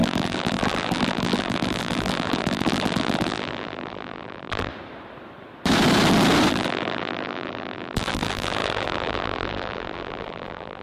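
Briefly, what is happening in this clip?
Aerial firework shells bursting. A few big booms come first, each fading away in a long rumble.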